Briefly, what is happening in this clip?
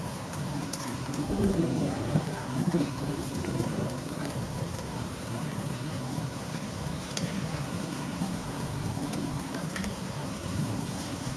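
Thunder rolling and slowly dying away over steady rain.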